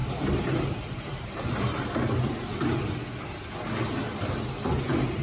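Film overwrapping machine running: a steady low hum with sharp mechanical clacks repeating a little more than once a second as it cycles.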